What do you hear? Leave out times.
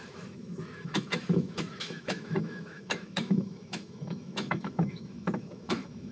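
Simplex lever jack being pumped with its bar handle to raise a building corner, its ratchet clicking with each stroke.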